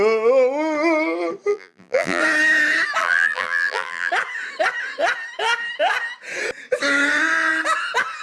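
A person laughing hard: a wavering, drawn-out laugh first, then after a brief pause a long run of short gasping bursts of laughter, a little over two a second.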